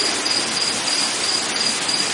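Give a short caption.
Crickets chirping in a steady, evenly pulsing high trill over an even hiss of rain.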